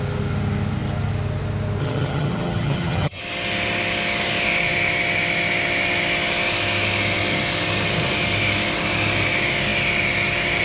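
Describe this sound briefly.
Pressure washer running with a steady low hum.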